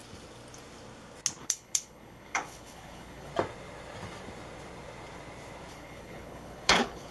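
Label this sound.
water tap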